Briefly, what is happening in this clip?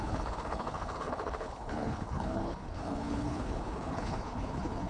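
Dirt bike engines running and revving, the pitch rising and falling again and again as the bikes pull away and ride off.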